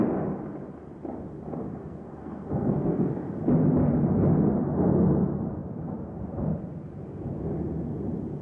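Thunder: a loud crack that breaks in suddenly and rolls on in waves of rumbling, loudest about three to five seconds in, then slowly dying away.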